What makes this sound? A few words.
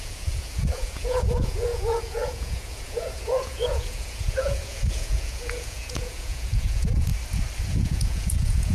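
cat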